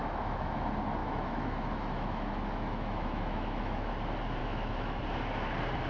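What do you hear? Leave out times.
Boom lift's engine running with a steady drone.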